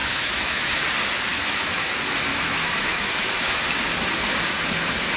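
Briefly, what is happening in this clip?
Märklin HO model trains running on three-rail track: a steady rushing whir of small electric motors and metal wheels rolling on the rails.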